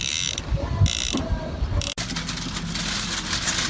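A mechanical ratchet clicking in short runs of about half a second, roughly once a second. About two seconds in it gives way to a steadier crinkling hiss of aluminium foil being folded around a whole snapper.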